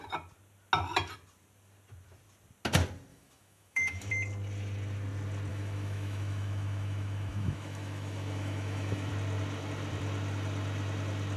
Sound effects > Objects / House appliances
Microwave turning on and running. Recorded with my phone.